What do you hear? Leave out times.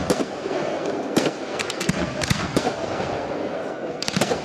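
Aerial firework shells bursting in a display: a rapid series of sharp bangs coming in clusters, over a continuous rumble.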